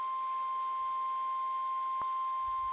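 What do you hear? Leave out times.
NOAA Weather Radio 1050 Hz warning alarm tone.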